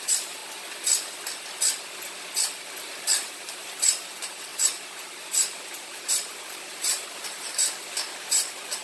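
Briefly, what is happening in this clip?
Automatic saw-sharpening machine grinding a wide bandsaw-mill blade.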